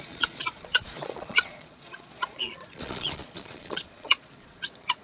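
Guinea fowl chirping: short, sharp peeps repeated roughly twice a second.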